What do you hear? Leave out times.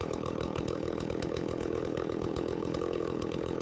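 Two-stroke chainsaw engine running while its carburetor is being adjusted, mostly idling steadily.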